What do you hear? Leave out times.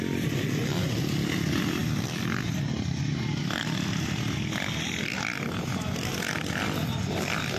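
Several motocross dirt bikes' engines running and revving together on the track.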